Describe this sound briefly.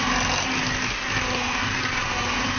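Electric hand mixer running steadily at an even pitch, its beaters churning a thick, lumpy chestnut cake batter in a glass bowl.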